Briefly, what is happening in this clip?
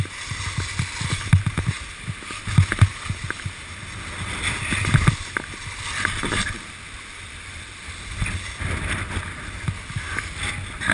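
Skis scraping and chattering over packed snow on a mogul run. It comes in irregular surges, with low rumbling thumps as the skis turn and hit the bumps.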